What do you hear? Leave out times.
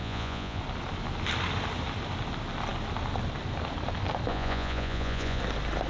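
Jeep Wrangler JL arriving over a gravel road: tyres crunching and popping stones as it rolls up close, with the low sound of its engine under a steady hiss of rain.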